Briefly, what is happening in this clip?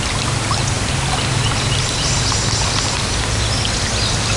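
Steady outdoor wind and water noise over a flooded backwater.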